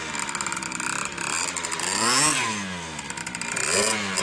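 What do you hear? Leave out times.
Two-stroke scooter engine revving hard, its pitch rising and falling over and over through acceleration and gear-less throttle blips as it rides away.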